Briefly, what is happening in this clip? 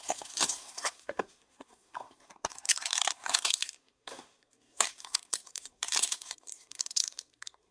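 Cellophane shrink wrap and foil trading-card packs crinkling and tearing in irregular bursts as they are pulled off and torn open, with a couple of soft knocks. A faint steady hum sits underneath.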